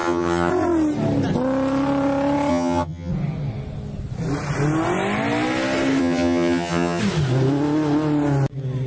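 Rallycross car engines revving hard through a corner, the pitch climbing and dropping again and again with throttle lifts and gear changes. The sound breaks off abruptly twice where separate passes are joined.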